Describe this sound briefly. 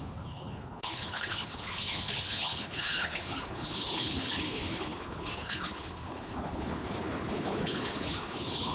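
Liquid being poured and splashing in irregular spurts over a steady background of street noise.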